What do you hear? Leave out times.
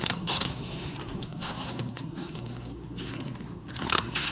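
Small scissors snipping through a paper-backed clear adhesive sheet in a long run of short cuts, with the sheet crinkling and rustling as it is handled and its backing peeled.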